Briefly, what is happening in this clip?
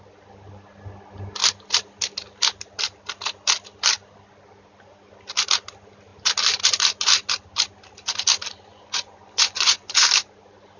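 YuXin Blue 4x4 speed cube being turned fast by hand: plastic layers clicking and clacking in quick bursts, with short pauses between bursts.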